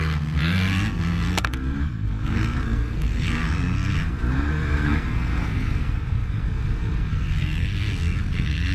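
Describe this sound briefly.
Dirt bike engine revving hard and easing off again and again as it is ridden round a motocross track, heard from on board over a heavy low rumble.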